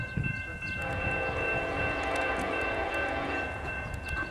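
Union Pacific lead diesel locomotive's air horn sounding one long chord for nearly three seconds, starting about a second in, over the low rumble of the approaching locomotives. A grade-crossing bell rings steadily throughout.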